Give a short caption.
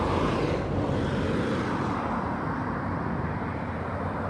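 Road traffic passing, a steady noise that swells and fades several times as vehicles go by.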